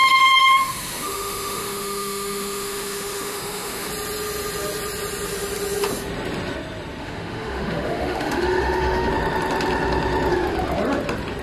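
CNC tufting/bartacking machine running: its motors give a loud steady whine that drops off abruptly about half a second in, leaving quieter steady tones. Later a whine rises, holds and falls as the sewing head travels to the next stitch point, and a few sharp clicks come near the end.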